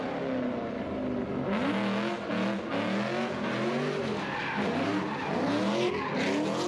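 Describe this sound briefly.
Cars spinning donuts: engines revving up and down over and over, with tires squealing and skidding on the pavement.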